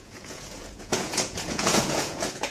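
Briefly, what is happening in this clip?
Plastic and foil packaging crinkling and rustling in irregular bursts as it is handled, with short quiet gaps between.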